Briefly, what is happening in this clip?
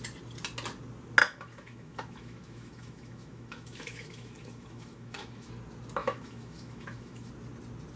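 Plastic scoop knocking and scraping in a slow cooker crock and against a plastic canning funnel and glass jar, with soup splashing into the jar.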